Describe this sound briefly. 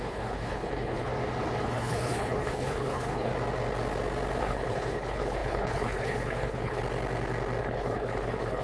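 Diesel locomotive engine running steadily as the locomotive moves alongside the platform to couple onto its train.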